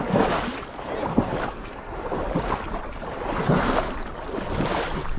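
Someone wading through shallow marsh water in waders, with water splashing and sloshing at each step in repeated swishes about a second apart.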